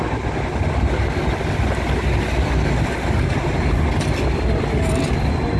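Steady low rumble of a moving car's road and wind noise, with wind buffeting the microphone.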